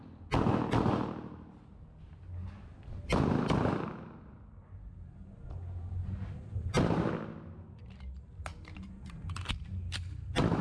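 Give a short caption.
A semi-automatic pistol firing a timed practical-shooting string: about twenty shots, mostly in quick pairs with some singles.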